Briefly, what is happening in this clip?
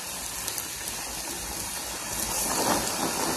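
Besan-batter-coated potato vadas deep-frying in hot oil: a steady sizzle with scattered small pops.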